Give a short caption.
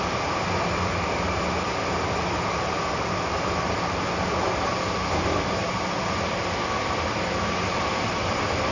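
MTR M-Train (Metro-Cammell electric multiple unit) running at steady speed, heard from inside the carriage: an even rumble of wheels and running gear with a steady high whine over it.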